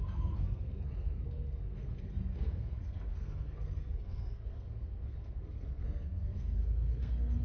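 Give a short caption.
London double-decker bus running with a steady low rumble, heard from the upper deck.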